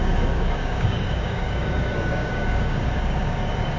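Steady low drone of a large fishing boat's engines and machinery running, with faint steady whining tones over it.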